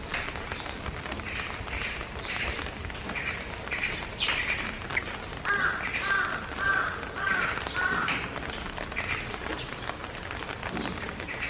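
Steady rain falling, with a bird calling over it: scattered short high chirps, and about halfway through a run of five repeated lower notes, roughly two a second.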